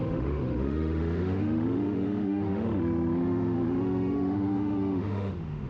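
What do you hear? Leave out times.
Dirt bike engine revving hard under racing throttle. The pitch climbs and drops back several times as the rider shifts and rolls off.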